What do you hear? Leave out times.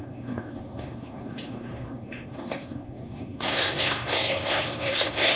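Turmeric being stirred in hot oil in a metal karahi over a faint steady sizzle.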